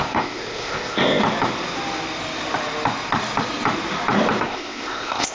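A wood chisel struck with a wooden mallet, cutting into a wooden panel for intarsia inlay: a string of sharp, irregular knocks, closest together between about two and a half and four seconds in.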